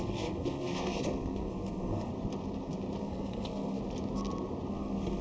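Light scattered patter and scratching of a puppy's paws moving about on a mat close up, with a busier flurry about a second in, over a steady low hum and hiss.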